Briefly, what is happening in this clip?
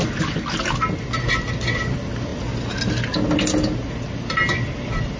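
Kitchen tap running into a sink, with clicks and knocks of things being handled under the water.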